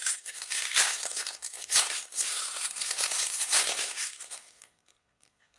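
Clear plastic bag crinkling loudly as earphones are pulled out of it by hand, stopping a little after two-thirds of the way in, with one short rustle near the end.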